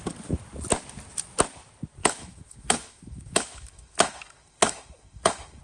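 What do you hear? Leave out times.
Hammer striking a wooden board laid across the top stones of a drystone wall, knocking the top stones down tight into the wall.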